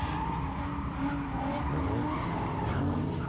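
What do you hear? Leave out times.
A car drifting: its tyres screech without let-up while the engine revs rise and fall over and over.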